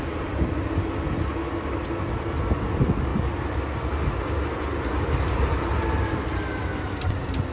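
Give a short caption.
Riding in an open-sided golf-cart-style shuttle: a steady rumble of wind on the microphone and road noise as the cart drives along.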